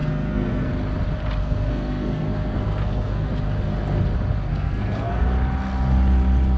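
O'Day 25 sailboat's motor running steadily under way; about five seconds in its pitch rises and it runs louder as it speeds up.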